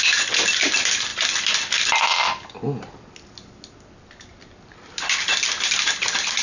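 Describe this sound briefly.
Ice rattling hard inside a stainless-steel cocktail shaker as it is shaken, a fast, dense metallic clatter.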